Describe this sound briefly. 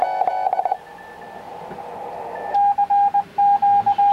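Morse code (CW) from an amateur radio transceiver.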